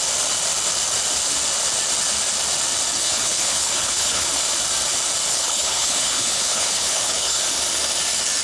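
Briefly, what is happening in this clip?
Ninja food processor motor running steadily under hand pressure, grinding raw green salsa ingredients.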